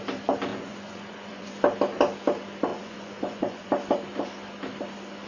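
Marker pen writing on a whiteboard: irregular runs of short taps and clicks as the tip meets and leaves the board, with pauses between letters.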